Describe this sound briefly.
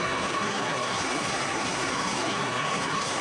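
Ship's engine-room machinery running: a loud, unchanging rumble with a steady high whine and a low hum held throughout.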